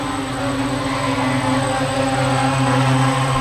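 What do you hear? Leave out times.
Mini quadcopter's Hacker A10-15S brushless motors and 5x3-inch GWS propellers buzzing steadily in flight, growing slightly louder.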